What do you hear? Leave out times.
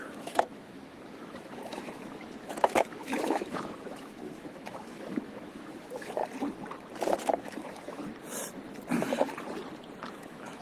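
Stand-up paddleboard paddle dipping and pulling through calm sea water.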